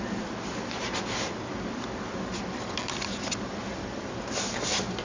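Soft rustling and scraping with a quick run of light clicks about three seconds in, over a steady low hum.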